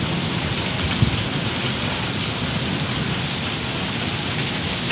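Heavy rain falling steadily, a continuous hiss, with a brief low thump about a second in.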